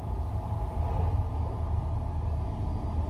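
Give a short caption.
The volcano show's soundtrack over loudspeakers: a deep, steady rumble with a held low drone.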